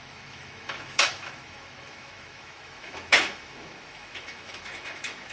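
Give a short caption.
Plastic covers of an Epson LQ-2190 dot-matrix printer being lifted off and handled: a few sharp plastic clacks.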